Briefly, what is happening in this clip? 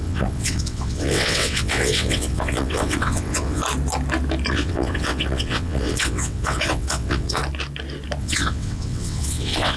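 Close-miked eating of a cream-topped croffle: crisp crunchy bites and chewing with many sharp crackles and wet mouth sounds, continuing throughout.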